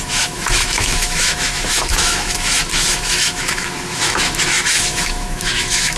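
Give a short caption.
Wet black gym chalk being squeezed and kneaded in water by nitrile-gloved hands: squelching and crackling.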